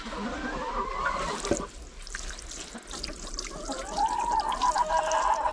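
Water pouring from a plastic watering can into a rubber water bowl, refilling it with fresh water, from about one and a half seconds in. Hens give drawn-out calls at the start and again near the end.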